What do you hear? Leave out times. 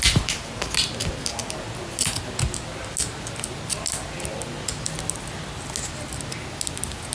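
Light clicks and ticks at irregular intervals.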